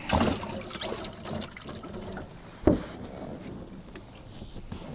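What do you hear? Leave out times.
Water splashing and trickling as a freshly caught bass is handled in a boat's livewell.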